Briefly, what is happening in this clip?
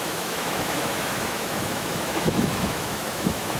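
Wind buffeting the microphone in irregular gusts over the steady wash of open, choppy sea.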